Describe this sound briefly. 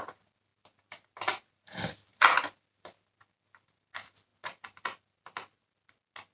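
Irregular plastic clicks, scrapes and rattles from a Dyson Cinetic Big Ball cyclone unit being handled while a small T8 Torx screwdriver works a screw into its plastic housing; the sounds come in short clusters with brief pauses between.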